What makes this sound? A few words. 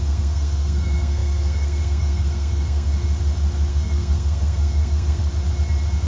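train horn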